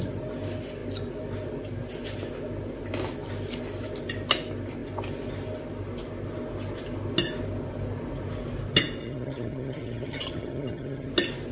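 Metal fork scraping and clinking against a glass dinner plate as food is scooped up, with about four sharp clinks spread through, over a steady low hum.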